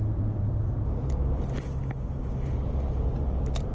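Wind buffeting the microphone: a loud, steady low rumble, with a few faint short ticks over it.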